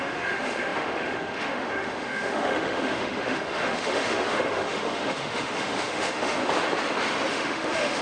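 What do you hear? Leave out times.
Double-stack intermodal well cars of a freight train rolling past at speed: a steady rumble with steel wheels clattering on the rails.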